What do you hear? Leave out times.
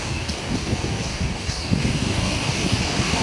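Small waves breaking and washing up on a sandy shore, with wind buffeting the microphone. A few short, high gull calls cut through.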